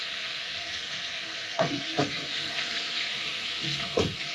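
Tomato masala sizzling steadily in a hot kadhai as a little water goes in, with a metal spoon knocking and scraping against the pan a few times, about one and a half seconds in and again near the end.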